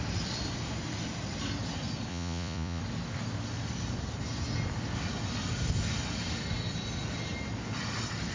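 Double-stack intermodal well cars of a BNSF freight train rolling by: a steady low rumble of steel wheels on rail, with patches of high wheel squeal coming and going.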